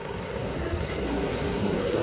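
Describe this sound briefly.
Commuter train pulling into a station platform and running past close by, its rumble growing steadily louder as it nears.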